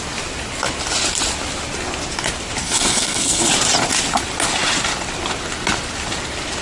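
Gomchwi (Ligularia fischeri) leaves being picked by hand: soft rustling of the large leaves with about seven irregular sharp snaps as the leaf stalks are broken off.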